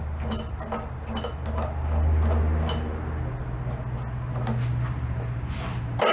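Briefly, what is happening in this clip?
Small clicks and metallic clinks of hands working at the starter gear on a lawn mower engine.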